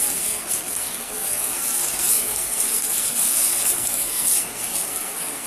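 Green metallic tinsel garland of a wreath rustling as it is handled and turned in the hands, a high papery rustle that swells several times.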